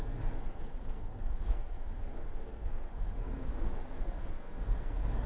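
Motorhome driving along a road: steady low engine and tyre noise.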